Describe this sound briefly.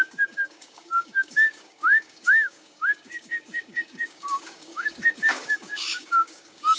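Red-breasted parakeet whistling a short learned phrase over and over.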